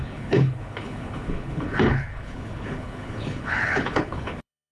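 Sharp knocks and clunks, about a second and a half apart, once the scooter has come to a stop. A short harsh sound comes near the end, and then the sound cuts off suddenly.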